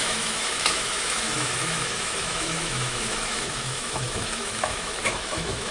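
Okra and fried chicken sizzling in a pot on the stove, a steady hiss, with a few light clicks as a spoon stirs against the pot.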